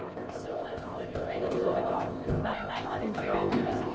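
Several people talking at once in a large room: overlapping chatter with no single clear voice.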